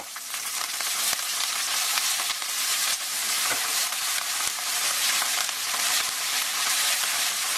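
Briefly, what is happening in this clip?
Shredded cabbage dropped into a wok of hot oil and onions, with a few soft knocks as it lands.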